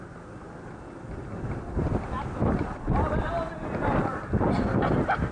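Wind buffeting the microphone, then indistinct voices talking from about one and a half seconds in.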